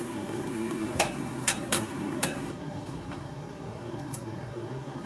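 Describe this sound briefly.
Kitchen cooking sounds.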